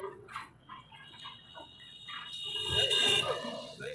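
Voices talking in the background, with a louder, higher-pitched sound lasting about a second, starting about two and a half seconds in.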